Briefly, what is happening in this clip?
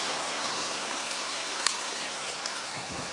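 Steady hiss of light rain falling, with a few scattered drip ticks.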